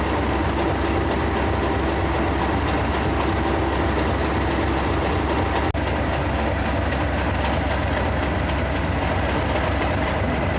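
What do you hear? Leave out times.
Railway train running with a heavy, steady engine sound.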